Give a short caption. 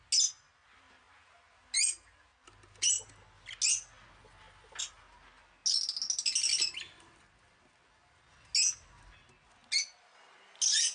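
Small pet parrots chirping.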